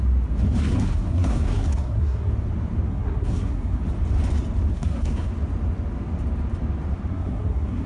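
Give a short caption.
Solaris Urbino 15 city bus heard from inside its cabin while driving: a steady low engine and road rumble.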